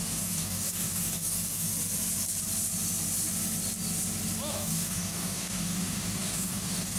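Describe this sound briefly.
Backhoe loader's diesel engine idling steadily close by, a loud even rumble, with men's voices faintly heard over it now and then.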